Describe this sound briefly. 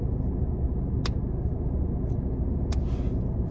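Low steady rumble of a car idling, heard from inside the cabin.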